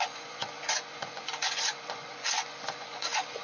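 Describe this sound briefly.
Blue packing tape being peeled off a printer's plastic casing: irregular crackling with sharp tearing clicks, some louder than others.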